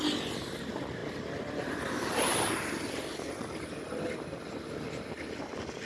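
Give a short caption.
Road traffic and wind noise heard while travelling along a road.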